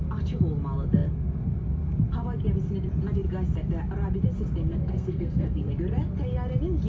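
Steady low hum inside the cabin of a parked Airbus A340-500, with people's voices talking over it throughout.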